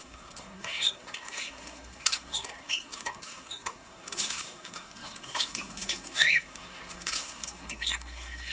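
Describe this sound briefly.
Caged kakariki parakeets.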